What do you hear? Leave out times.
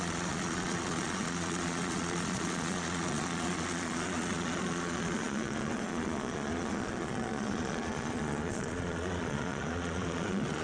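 CAT diesel engine of a Challenger SP115B self-propelled swather running steadily, heard close to the open engine compartment.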